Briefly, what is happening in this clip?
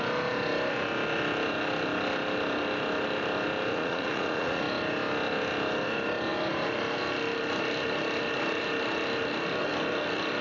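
Handheld percussion massage gun running steadily, its motor humming without a break while it is worked over the neck and upper back.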